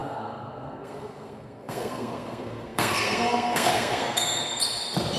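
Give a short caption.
Badminton rackets striking the shuttlecock in a doubles rally.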